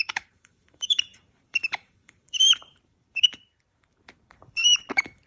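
Pet monkey chirping: a run of short, high squeaks, about one every second at irregular spacing, some with a slight upward slide.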